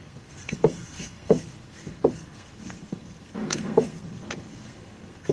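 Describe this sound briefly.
Hands rolling a log of maida dough on a granite counter: irregular soft slaps and taps of palms and dough against the stone.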